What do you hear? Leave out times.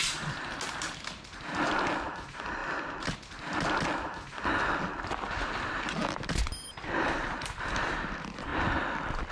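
Airsoft gunfire: scattered sharp shots and short bursts, a few of them much louder, with rustling between the shots.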